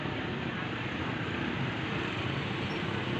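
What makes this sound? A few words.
motorcycle traffic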